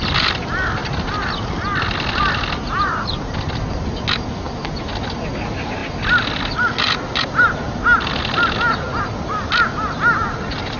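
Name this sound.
birds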